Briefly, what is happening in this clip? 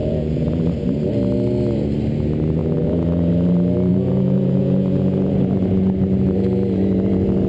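Motorcycle engine running hard at speed.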